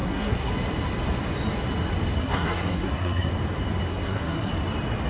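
New York City Subway train running along an elevated steel structure: a steady rumble of wheels on rails, with a thin, steady high-pitched wheel squeal over it.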